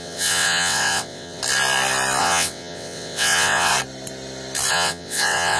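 Electric bench motor running with a steady hum while a horn spoon bowl is pressed against its spinning sanding disc. Five loud grinding strokes, each about half a second to a second long.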